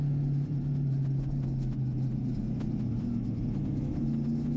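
Motorcycle engine running at a steady, moderate speed while riding. Its pitch dips slightly about half a second in and rises a little again near the end.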